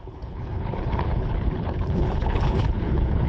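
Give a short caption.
Wind buffeting a helmet-mounted action camera's microphone, with mountain-bike tyres rumbling over a dirt trail.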